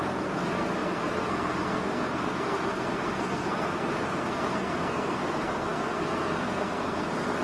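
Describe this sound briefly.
John Deere 6068 inline-six diesel running steadily at a low, even speed. The crew suspects it has at least one dead cylinder.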